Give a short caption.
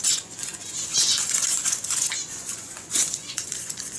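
Java sparrows flapping their wings in a wire cage, panicked as a hand reaches in to catch one, in irregular bursts of wingbeats.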